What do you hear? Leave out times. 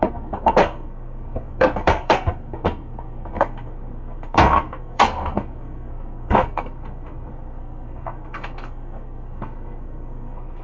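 Cowboy boots stomping on a Tonka toy tow truck: a string of sharp, irregular knocks, often in quick clusters, as the toy cracks and pieces break off.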